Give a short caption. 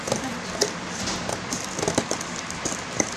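Scissors snipping and sliding through packing tape on a cardboard parcel box, with irregular clicks and scrapes as the cardboard is handled.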